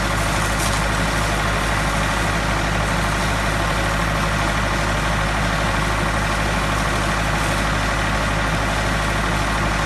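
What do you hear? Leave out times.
Steady, unchanging machinery drone with several constant tones and a hiss over it, from the high-pressure water pumping and live substation equipment while a water jet washes the insulators.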